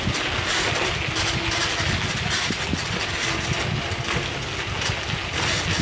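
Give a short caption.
Bicycle rolling over a gravel trail: a steady rumbling hiss from the tyres, with scattered clicks and rattles.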